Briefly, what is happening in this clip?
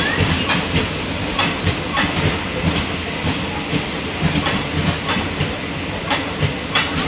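Passenger coaches of an express train rolling past, their wheels clacking over the rail joints in an uneven series of clicks over a steady rumble.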